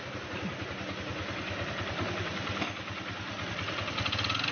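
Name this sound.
motorcycle engine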